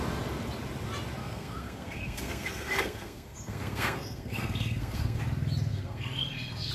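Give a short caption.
A motor vehicle passes by.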